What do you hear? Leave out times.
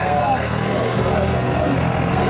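Farmtrac 6055 tractor's diesel engine running hard under heavy load, dragging two disc harrows as its rear wheels dig into loose soil and the front lifts. The engine note holds steady.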